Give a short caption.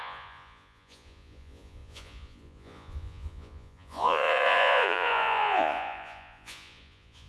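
Kendo practitioners' kiai, long drawn-out yells, come in several bursts, echoing in a large wooden hall.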